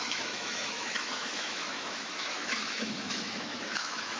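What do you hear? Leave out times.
Youth ice hockey play echoing through an indoor rink: a steady scrape of skate blades on the ice with scattered clacks of sticks and puck.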